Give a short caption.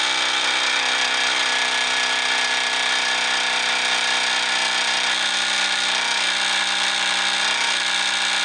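The battery-powered on-board air compressor of a Legend Air-A air monoshock running with a steady electric whine, pumping up the shock to raise the motorcycle's rear to full ride height.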